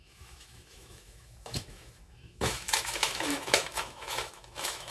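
Packaging crinkling and rustling as items are handled in a subscription box. It follows a single click and begins about two and a half seconds in.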